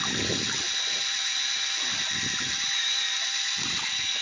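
Electric fishing reel's motor winding line in under the load of a heavy cod, a steady high whine that cuts off suddenly at the end.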